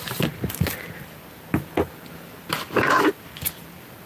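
Hands handling plastic stamping supplies, an ink pad case and clear acrylic stamp blocks, on a desk: quiet rustling with two sharp clicks about halfway through, a short scraping rustle near the three-second mark, and one more light click after it.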